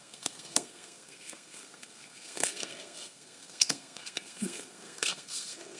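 Pokémon trading cards being handled and laid down on a table: faint rustles and brushes of card stock, with a few sharp light taps scattered through.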